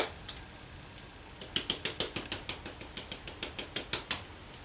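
A small hand-worked mechanism clicking. There is one click at the start, then from about a second and a half in a fast, even run of sharp ratchet-like clicks, about eight a second, for nearly three seconds.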